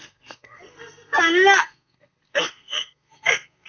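A girl crying: faint breathy sniffs, then a high, wavering wail about a second in, followed by three short sobs.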